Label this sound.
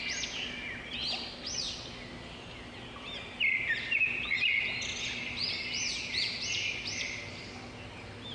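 bird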